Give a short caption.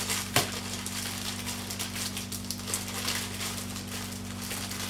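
Crinkling of plastic wrapping being pulled off and handled around a boxed duck decoy.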